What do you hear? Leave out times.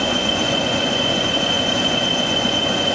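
Steam tank locomotive in a railway yard.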